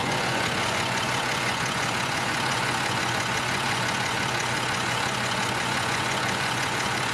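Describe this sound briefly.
International DT466 7.6-litre inline-six diesel in a dump truck, idling steadily at an even pitch.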